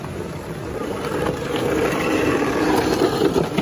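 Crowd din on an outdoor ice rink that grows louder from about a second in.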